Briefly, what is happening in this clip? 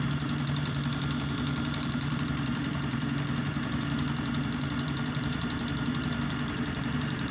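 Kenmore 158 series sewing machine running steadily at speed, its electric motor driving the exposed main shafts with an even mechanical hum. It is running well after a cleaning.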